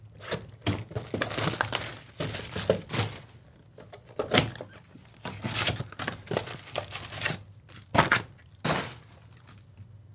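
Cardboard Topps Chrome Logofractor hobby box being handled and torn open, and foil-wrapped card packs crinkling as they are pulled out and stacked. Two sharp knocks come about eight seconds in.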